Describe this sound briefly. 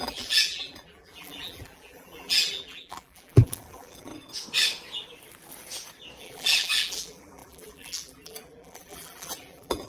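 Table knife scraping and clinking against a ceramic plate and toast while spreading peanut butter and arranging banana slices, in irregular clicks and short scrapes, with a few sharper knocks.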